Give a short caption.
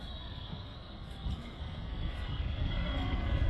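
Boeing 777-200LR's twin jet engines during a landing.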